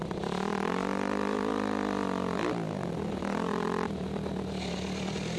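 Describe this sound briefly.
Yamaha YZ250F motocross bike's 250 cc four-stroke single-cylinder engine under a rider, revving up and down over and over, its pitch rising on the throttle and falling off between sections of the dirt track.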